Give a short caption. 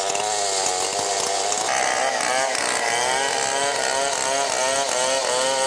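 Large two-stroke chainsaw running at full throttle, ripping lengthwise through a big bengkirai hardwood log into slabs. The engine note wavers up and down as it loads and clears in the cut.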